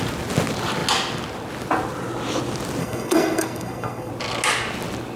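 Four light metallic clicks, the third the loudest, as the choke cable is worked loose from the carburetor linkage on a 25 hp Robin engine.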